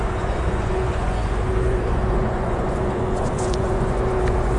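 A steady low rumble and hiss with a constant mid-pitched hum running through it. A few faint ticks come near the end.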